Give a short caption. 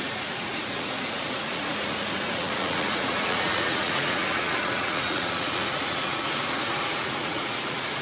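FPL850-4 four-colour flexographic paper-cup printing press running at speed, a steady machine noise with a low hum as the paper web feeds through the rollers.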